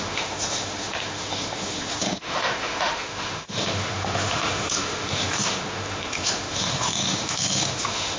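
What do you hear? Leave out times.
An English bulldog eating dry kibble from a plastic bowl: irregular crunching, chewing and clicking.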